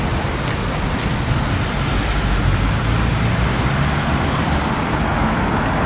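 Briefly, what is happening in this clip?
Road traffic: a steady wash of passing vehicles, several of them swelling up and fading away in turn.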